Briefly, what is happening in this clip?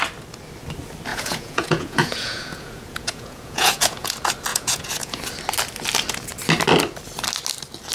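Trading card pack wrapper crinkling and tearing, with cardboard trading cards being handled and shuffled, in irregular bursts of sharp crackles and rustles.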